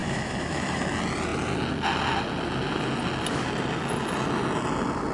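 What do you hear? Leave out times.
Bernz-O-Matic air/propane hand torch being lit on a small pipe furnace.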